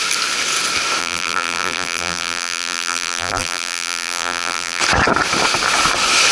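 Surf breaking and washing over jetty rocks: a steady hiss of foaming white water, with two louder low thumps about three and four and a half seconds in.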